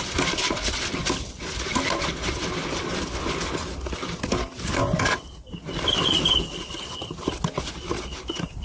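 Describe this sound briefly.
Lye poured slowly into a citric acid solution in a stainless steel pot, crackling and fizzing as it reacts, with a spatula stirring and scraping against the pot and the glass jug.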